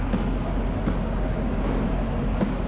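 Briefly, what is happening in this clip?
Steady low machine rumble.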